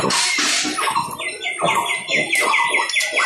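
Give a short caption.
Bird calls.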